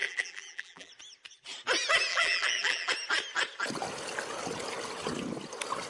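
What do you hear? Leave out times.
A person laughing in two runs of quick, high pitched bursts.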